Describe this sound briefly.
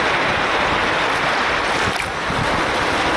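Small sea waves washing in over shallow, seaweed-covered shore water close to the microphone: a continuous wash of surf that swells and eases.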